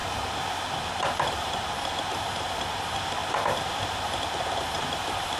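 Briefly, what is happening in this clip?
Seagate BarraCuda ST2000LM015 2.5-inch 2 TB hard drive spinning with a steady whine.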